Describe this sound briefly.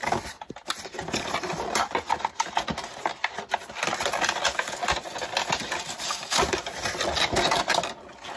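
Cardboard toy box being opened by hand: irregular scraping and rustling of the flaps and inner packaging, with scattered sharp clicks and snaps.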